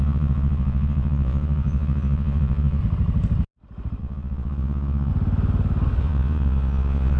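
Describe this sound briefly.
Motorcycles running along the road, heard as a steady low rumble from a GoPro on a moving bike.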